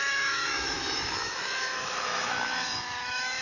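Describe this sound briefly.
Raptor 50 nitro-powered RC helicopter in aerobatic flight: the glow engine and rotor whine run continuously, their pitch rising and falling as it manoeuvres.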